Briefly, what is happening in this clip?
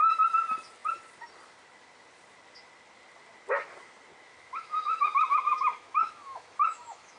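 Young Belgian Malinois whining and yipping in short high-pitched cries.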